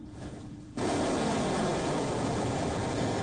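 A faint steady hum, then about a second and a half in a steady rushing noise, even across low and high pitches, starts suddenly and holds without change.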